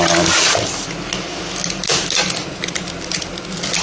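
A blade cutting through foam board on a cutting mat, giving a scattered run of sharp clicks and crackles.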